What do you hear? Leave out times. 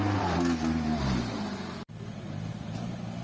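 UAZ 4x4 engine revving hard in the mud.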